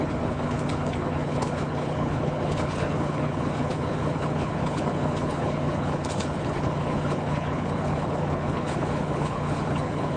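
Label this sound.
boat engine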